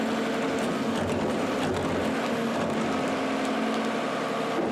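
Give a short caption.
Rear-loading garbage truck's diesel engine held at raised revs to drive the packer, with crunching and knocking of trash and carts being loaded.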